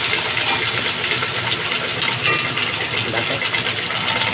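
Green chillies, ginger and garlic frying in hot oil in an aluminium pot, a steady sizzle.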